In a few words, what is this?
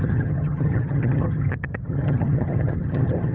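sailboat hull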